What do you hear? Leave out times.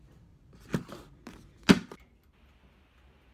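A few sharp metallic knocks and clacks from round aluminium cake pans of sponge batter being handled on a hard surface.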